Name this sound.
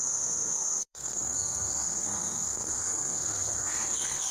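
insects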